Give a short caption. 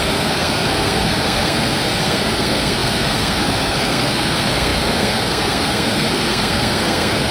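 Steady rushing of water falling over a river waterfall.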